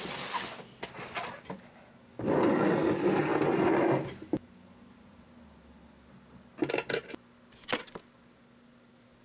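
Handling noises of a small wooden box on a wooden floor: a soft rustle at first, a loud rubbing scrape about two and a half seconds in lasting under two seconds, then a few sharp clicks and knocks around six and a half to seven and a half seconds in.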